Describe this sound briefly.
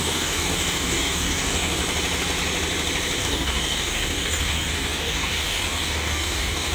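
Steady, even drone of running sawmill machinery, a low engine-like hum that does not change.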